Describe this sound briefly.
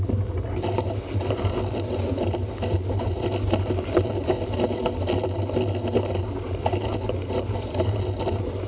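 Steady rush of water and spray off a Prindle 16 catamaran's hull slicing through chop at about 15 knots, with wind buffeting the microphone.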